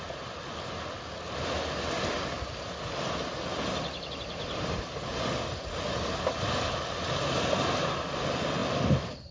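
Loose excavated soil and clods sliding off the back of a car trailer's homemade roll floor of PVC sheeting and tumbling onto a heap, a steady rushing noise with small knocks. A heavier thump comes shortly before the end.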